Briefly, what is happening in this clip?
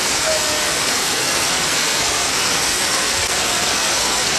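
Fast-flowing river water rushing steadily.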